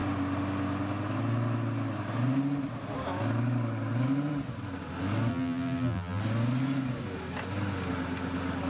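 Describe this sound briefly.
Lamborghini Gallardo's V10 idling.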